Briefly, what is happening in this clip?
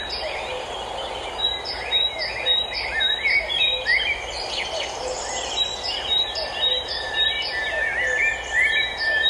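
Several wild birds chirping and calling over a steady outdoor background.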